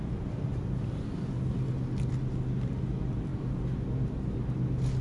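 Steady low hum of a supermarket refrigerated display case. Near the end come a few brief crinkles as a plastic package of hot dogs is handled on the shelf.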